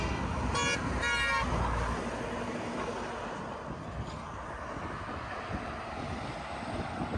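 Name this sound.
truck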